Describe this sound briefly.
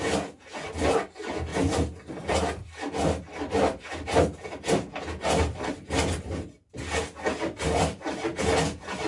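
A hand tool working a wooden plank edge in a quick, steady run of strokes: the garboard plank being beveled.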